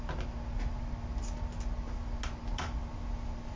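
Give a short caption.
Small screwdriver working the screws out of a laptop's bottom panel: irregular sharp clicks and light scrapes of metal tip on screw heads and the plastic case. A steady low hum runs underneath.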